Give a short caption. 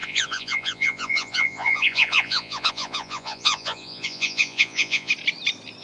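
A changing run of animal calls.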